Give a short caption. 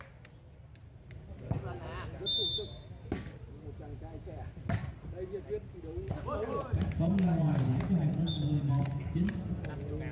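A volleyball kicked back and forth during a foot-volleyball rally.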